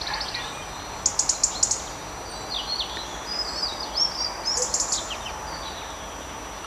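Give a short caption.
Small birds chirping in short scattered bursts over a steady outdoor background hiss, with a thin constant high-pitched tone underneath.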